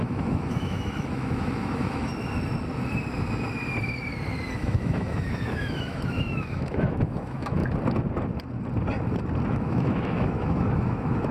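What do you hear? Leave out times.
Wind rushing over a bike-mounted microphone at riding speed, with the hum of road bike tyres on asphalt from a group ride.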